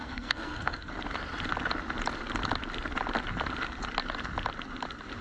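Orbea Occam full-suspension mountain bike rolling over a rough dirt trail: tyres crunching over stones with many irregular clicks and rattles from the bike, over a low rumble.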